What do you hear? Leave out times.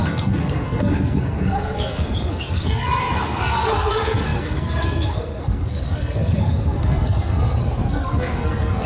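A basketball dribbled and bouncing on a hardwood gym floor during play, with indistinct shouts and chatter from players and spectators echoing in the gym.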